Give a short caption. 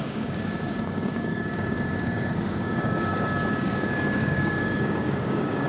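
Helicopter cabin noise in flight: a steady drone of the rotor and engine with a constant high whine.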